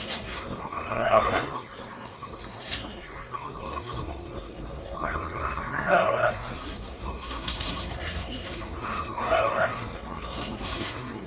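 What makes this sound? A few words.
bird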